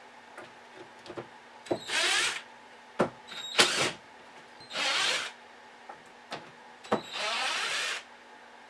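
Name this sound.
power drill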